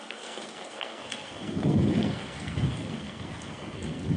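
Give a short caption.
Rain falling, scattered drops ticking, while gusts of wind buffet the microphone in irregular low rumbles.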